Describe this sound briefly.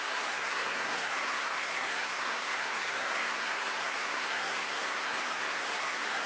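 Audience applauding steadily: a sustained wash of many hands clapping at an even level throughout.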